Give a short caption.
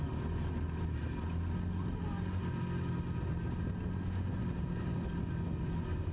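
Polaris RZR 170 youth side-by-side's small single-cylinder four-stroke engine running steadily while driving, heard from on board, its pitch shifting only slightly.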